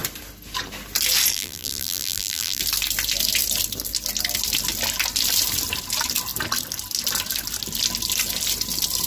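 Water running from an outdoor wall tap and splashing over a hand and the end of a rubber hose being rinsed under it. The flow comes on about a second in and then keeps pouring and splattering.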